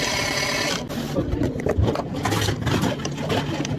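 A small motor whirs steadily for about a second and stops. Then comes a busy run of clicks and knocks as plastic cups and containers are handled and frozen fruit clatters in a plastic cup.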